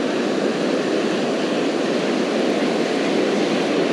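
Steady rushing noise of breaking surf and wind on the beach.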